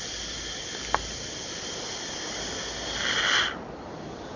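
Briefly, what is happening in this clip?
Grass snake hissing defensively.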